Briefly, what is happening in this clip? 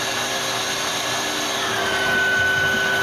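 Star SB-16C CNC Swiss-type lathe running through its cycle: a steady machine whir with several steady tones.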